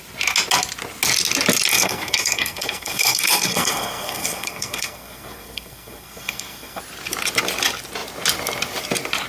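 Irregular small clicks, taps and scrapes of stiff copper wires being handled and pushed into the back-wire holes of a plastic Lutron dimmer switch, busiest in the first half and sparser near the end.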